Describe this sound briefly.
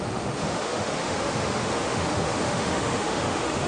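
Ocean surf breaking continuously on the beach, a steady loud rush of waves, with wind buffeting the microphone.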